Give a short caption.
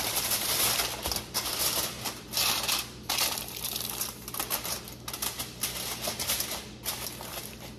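Aluminium foil crinkling and rustling in quick, uneven bursts as it is pressed and crimped around the rim of a glass baking dish.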